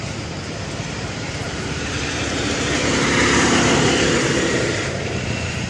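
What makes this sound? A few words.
road traffic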